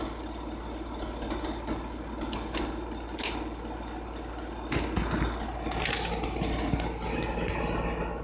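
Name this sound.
phone handling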